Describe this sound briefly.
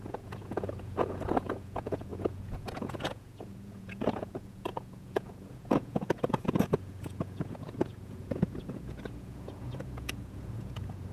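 Hard plastic sprayer parts and packaging being handled and set down: scattered clicks, knocks and rustles.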